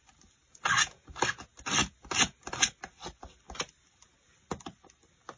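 An inked stamp being wiped clean: about ten quick scrubbing strokes over roughly three seconds, then a few light clicks and knocks near the end.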